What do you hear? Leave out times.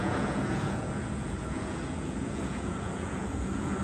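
Propeller transport plane flying low overhead, a steady engine drone that slowly fades as the aircraft moves away.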